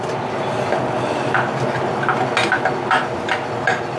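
Sliced okra scraped with a spoon out of a glass measuring cup into a steel pot, with several sharp clinks of the spoon against the glass and pot over a steady low sizzle from the pan.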